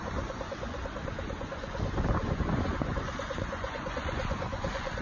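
Wind buffeting the microphone over the hiss of traffic on a rain-soaked road, with a fast, even ticking repeating several times a second.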